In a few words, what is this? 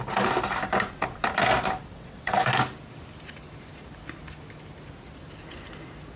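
hand tools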